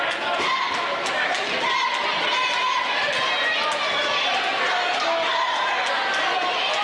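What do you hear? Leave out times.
Many voices talking at once in a gymnasium, with a basketball bouncing on the hardwood floor now and then.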